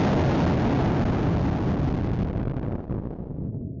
Sound effects > Other
(VOLUME WARNING!) Strange snare
Another strange sound made in FL Studio using fruity blood Overdrive Waveform is destroying physics